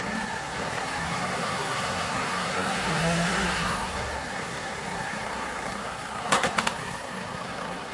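Jeep Wrangler Rubicon JK engine revving under load on a failing hill climb, loudest about three to four seconds in, then dropping back toward idle. About six and a half seconds in come three or four sharp knocks in quick succession.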